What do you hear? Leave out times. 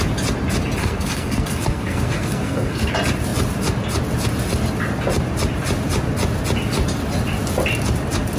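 Chinese cleaver rapidly slicing long green onions on a thick plastic cutting board.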